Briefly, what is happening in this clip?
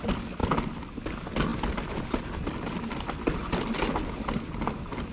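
Mountain bike rattling and knocking as it rides down a rooty rock garden, with tyres hitting roots and rocks in quick irregular strikes over a low wind rumble on the mic.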